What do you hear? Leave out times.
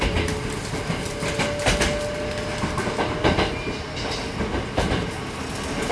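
Hankyu 8200 series electric train running, heard from on board: a steady rumble with frequent wheel clicks over rail joints.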